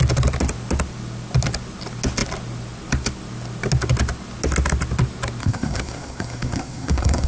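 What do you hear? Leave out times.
Typing on a computer keyboard: runs of quick keystroke clicks with short pauses between them.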